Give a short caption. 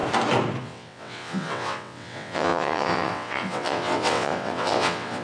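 Clanks, knocks and scraping of metal being bent by hand.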